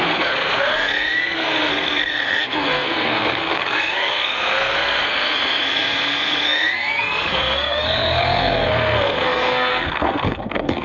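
Onboard sound of a Traxxas electric RC truck at speed: the brushless motor and gears whine, rising in pitch with each burst of throttle and dropping between, over tyre and road noise. About ten seconds in come a few sharp knocks and rattles.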